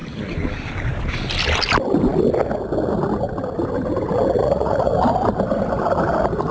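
Sea water splashing and wind at the surface. About one and a half seconds in, the sound turns suddenly muffled as the microphone goes under water: a dull, low underwater churning with no high end.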